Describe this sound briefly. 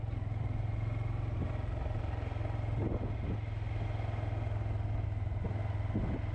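A small motorcycle engine heard from the bike while riding.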